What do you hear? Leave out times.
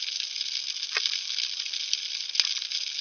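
Underwater ambience heard through a submerged camera: a steady crackling hiss with scattered sharp clicks.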